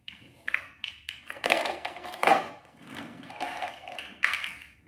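Plastic toy building blocks and a plastic toy excavator knocking and clattering on a tiled floor in irregular taps, busiest about two seconds in.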